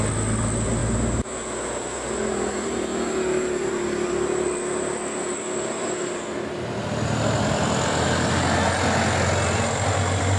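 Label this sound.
truck engine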